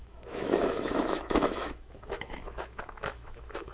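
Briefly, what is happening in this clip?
Close-miked chewing of chewy Chinese glass noodles in spicy sauce, a dense run of small wet clicks.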